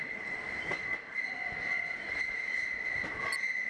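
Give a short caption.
Small electric train (an ex-Tokyo Ginza Line car) running along the track with wheel and rail noise.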